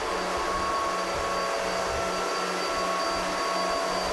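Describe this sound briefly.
Giant rubber-tyred girder transporter running while it carries a precast concrete box girder: a steady machine drone and whirr with a constant hum.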